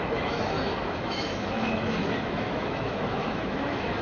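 Steady rushing background noise of an open-air market, with faint indistinct voices.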